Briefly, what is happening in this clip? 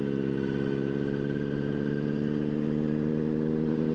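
Benelli 600i's inline-four engine, fitted with an aftermarket Ixil exhaust, pulling through the gears on a ride.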